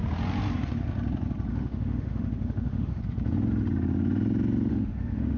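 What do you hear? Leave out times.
ATV engine running under load, its pitch rising and falling again and again as the throttle is opened and closed.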